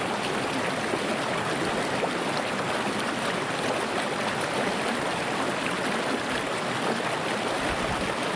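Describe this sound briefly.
Small, clear, rocky river running steadily over stones: an even, continuous rush of flowing water.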